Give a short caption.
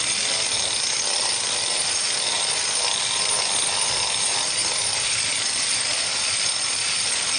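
Electric angle grinder with a diamond cup wheel grinding paint off a concrete wall: a steady, high-pitched whine over a rough grinding hiss, held at an even level throughout.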